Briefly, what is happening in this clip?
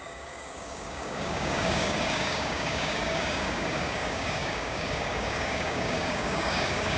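Class 700 electric multiple unit passing at speed.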